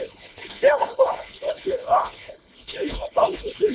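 Indistinct voices of people talking, too unclear for words, over a steady high hiss. Two short knocks come about two and a half seconds in.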